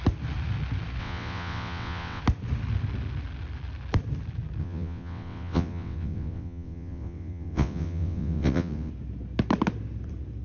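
Aerial fireworks shells bursting overhead, one bang every second or two, with a crackling hiss after the first bursts. A quick cluster of three bangs comes near the end.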